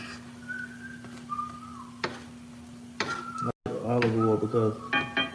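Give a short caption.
Metal spatula clicking and scraping against a skillet of frying pancakes, over a steady low hum. A person whistles a tune in short phrases, with a few brief murmurs of voice.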